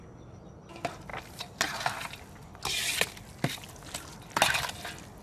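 Scattered clicks and short scraping, rustling noises of ingredients and utensils being handled while a tzatziki sauce is put together. It starts after about a second of quiet.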